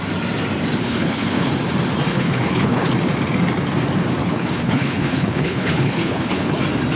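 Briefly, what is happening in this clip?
Freight train's hopper and tank cars rolling past at a grade crossing: a steady rumble with wheels clicking over the rail joints.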